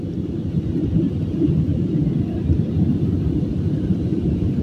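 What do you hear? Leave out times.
Steady cabin rumble of an Airbus A320-family jet climbing after takeoff: engine and airflow noise heard from a window seat.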